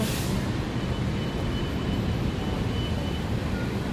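Steady rumble of street traffic, with a short hiss just after the start and a faint, thin high whine lasting a couple of seconds in the middle.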